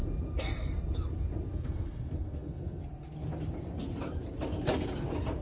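Tram interior: the car's low running rumble as it slows to a stop, with a few clanks and a brief high squeal about three-quarters of the way through, the rumble dying away near the end.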